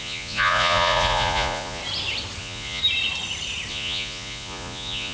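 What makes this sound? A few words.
turkey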